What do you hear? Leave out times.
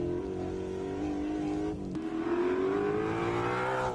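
Holden 355 stroker V8 in a VK Commodore revving hard under full acceleration, heard from inside the cabin.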